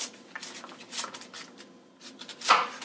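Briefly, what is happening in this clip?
Large kitchen knife cutting down through a raw cauliflower head on a wooden board: a series of crisp crunching strokes as the blade works through florets and stalk.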